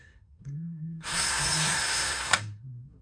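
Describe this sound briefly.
DeWalt cordless drill run in four short bursts, each spinning up, holding a steady whine and winding down, as it drills small pilot holes for the tuner screws in a wooden guitar headstock.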